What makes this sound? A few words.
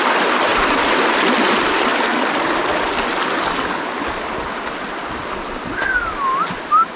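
stream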